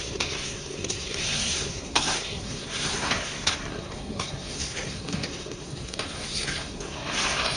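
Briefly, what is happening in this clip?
Food sizzling on a teppanyaki iron griddle, with metal spatulas clicking and scraping against the hot plate now and then.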